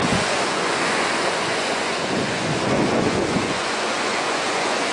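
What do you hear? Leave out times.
Ocean surf breaking and washing in, a steady rush of white water with a few louder surges.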